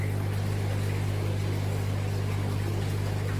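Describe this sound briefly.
A pump humming steadily at a low pitch, with water trickling faintly over it.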